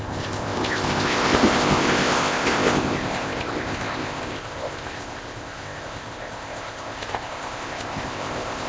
Jizanmilek, Ponso no Tao - Rocky coast
Rocky coast, Small pier, sound of the waves
Zoom H6 +Rode NT4